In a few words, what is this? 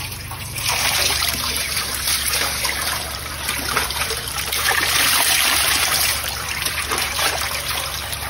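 water trickle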